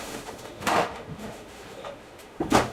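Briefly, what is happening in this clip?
Tabletop handling noises of a trading-card box and packs being moved about: low rustling.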